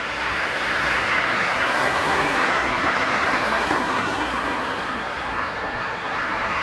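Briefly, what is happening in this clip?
Street traffic: cars passing one after another.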